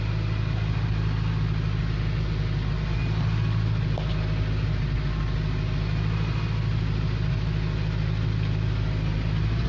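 Kubota tractor's diesel engine running steadily with a low drone, heard from the driver's seat as it hauls a loaded firewood box on the front loader. One sharp knock comes about four seconds in.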